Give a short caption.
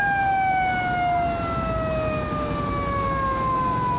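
A siren winding down: one long tone falling slowly and evenly in pitch, over a low rumble.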